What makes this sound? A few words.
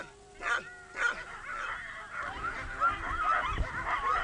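sled dog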